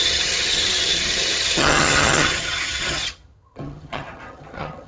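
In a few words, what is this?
drill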